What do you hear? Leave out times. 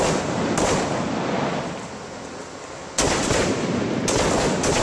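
Rapid carbine gunfire from several shooters at once, including a short-barrelled AR-15 with a muzzle brake, the shots overlapping and echoing in an indoor range.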